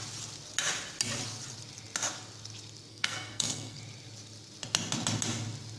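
Steel spoon stirring paneer gravy in a metal kadhai, clinking and scraping against the pan several times, over the steady sizzle of the gravy frying in oil.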